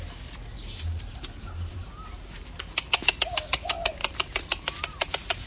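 Bangkaew puppies giving faint, short whimpers. From about halfway through, a fast run of sharp clicks, roughly six a second.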